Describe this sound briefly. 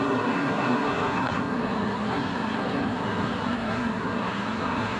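Steady mechanical drone of aircraft and ground-service machinery on an airport ramp, with several steady tones held through it.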